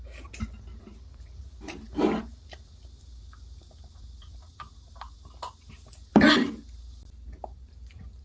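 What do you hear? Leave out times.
Close-up chewing and biting of a crispy-crusted waffle topped with whipped cream: soft mouth clicks and smacks throughout.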